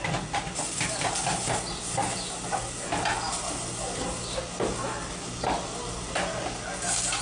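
Plastic food-processor blade and bowl being pushed and twisted together through a bowl of cooked chickpeas: scattered plastic clicks and knocks with the chickpeas shifting and rattling. The blade won't seat fully because the chickpeas are in the way.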